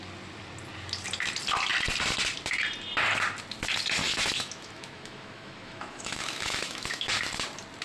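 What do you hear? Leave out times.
Khaja pastries deep-frying in hot oil in an iron kadai: a low steady sizzle, broken by two spells of louder sizzling and scraping clatter as a steel ladle turns the pieces and lifts them out, now fried golden-brown.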